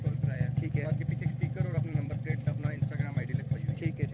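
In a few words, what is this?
car engine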